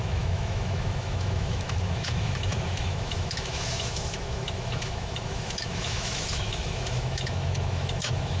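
Low, steady rumble of a car driving slowly over a snowy, slushy street, heard from inside the cabin, with scattered sharp crackles and clicks.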